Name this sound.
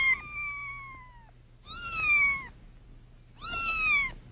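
cat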